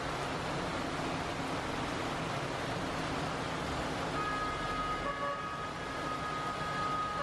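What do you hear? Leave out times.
Steady rush of floodwater pouring down a street.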